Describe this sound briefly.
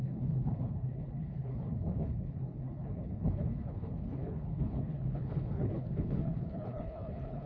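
Running noise of an N700S Shinkansen heard inside the passenger cabin: a steady low rumble of wheels on rail with scattered sharp clicks and a low hum.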